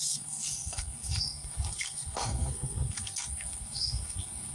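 Light splash of a cricket-baited hook and float landing in still pond water right at the start, followed by faint scattered clicks and two short high bird chirps.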